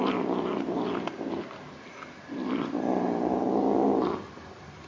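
Kitten growling low over a mouse it has caught, guarding its prey: one growl trails off about one and a half seconds in, then a second steady growl of about two seconds follows.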